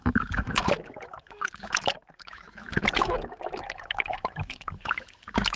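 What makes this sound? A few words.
water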